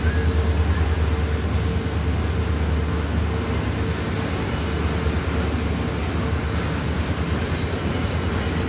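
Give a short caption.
A long diesel-hauled freight train of tank wagons passing, with a low engine rumble and wheels rolling on the rails.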